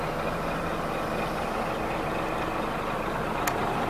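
Scania P 380 truck engine running steadily at idle, heard from inside the cab, with one sharp click near the end.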